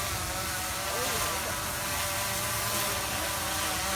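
A quadcopter drone's propellers giving a steady, faint hum as it hovers, pulling on a line to tow a second drone out of a tree.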